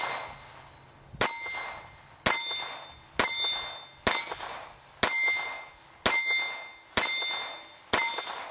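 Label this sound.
pistol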